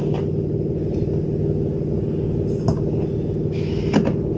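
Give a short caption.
Metal spoon stirring and knocking in a plastic pitcher: a few faint, scattered scrapes and taps.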